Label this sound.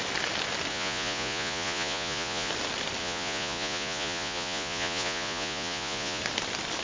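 rain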